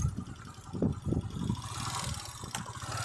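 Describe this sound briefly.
Motorcycle engine running at low speed, with a few sharp knocks and rattles over the gravel road.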